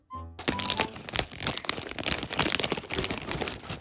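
Plastic dog-treat packaging crinkling and rustling as it is handled, a dense run of crackles starting about half a second in.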